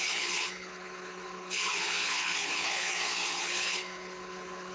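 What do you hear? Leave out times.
Bench-mounted woodworking machine starting up and running with a steady hum while small pieces of timber are fed through it to cut grooves.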